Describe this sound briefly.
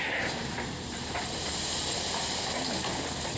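Caterpillar excavator's diesel engine running under load as it digs broken rock and drops it into a steel dump truck body.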